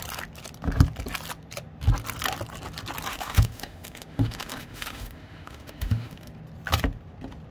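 Foil trading card packs crinkling as they are handled and pulled out of a cardboard box, with about six dull knocks as packs and box are set down or bumped.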